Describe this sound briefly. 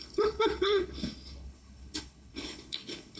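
Crisp rolled wafer stick being bitten and chewed: scattered light crunches.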